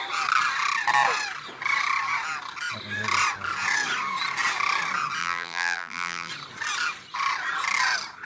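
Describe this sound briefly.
A flock of demoiselle cranes calling in flight overhead, many calls overlapping in a continuous chorus.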